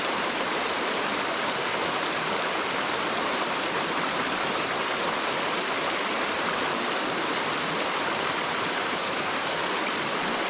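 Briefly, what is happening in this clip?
Small rocky creek rushing steadily over stones and shallow riffles.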